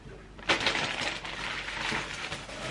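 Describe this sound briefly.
Paper trimmer cutting card.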